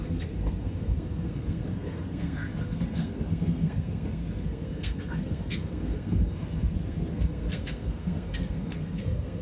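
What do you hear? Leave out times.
Airliner cabin noise on approach: a steady low rumble of engines and airflow, with scattered faint clicks over it.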